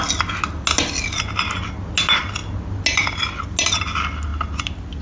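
Spoon clinking and scraping against glass bowls as mayonnaise is scooped out, with a series of sharp clinks about one every second or so.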